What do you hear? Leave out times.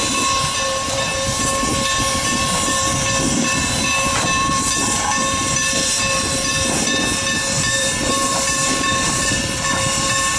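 Whistle of the Norfolk & Western 4-8-0 steam locomotive No. 475.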